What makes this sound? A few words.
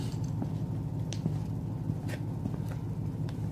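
ferro rod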